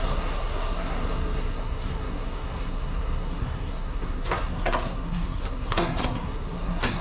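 Semi truck's diesel engine idling steadily, with a few sharp clicks and knocks in the second half.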